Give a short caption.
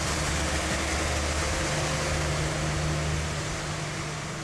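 Road vehicles at a tunnel mouth.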